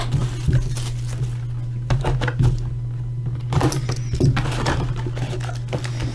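Plastic shrink wrap being slit with a small knife and torn off a cardboard trading-card box, with crinkling and sharp knocks as the box is handled and its lid opened, loudest about four seconds in. A steady low hum runs underneath.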